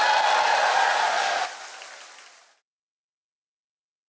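A large indoor audience applauding with some cheering voices, dropping away sharply a little under two seconds in and fading out completely by about three seconds.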